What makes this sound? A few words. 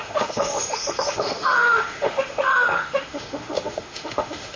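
bird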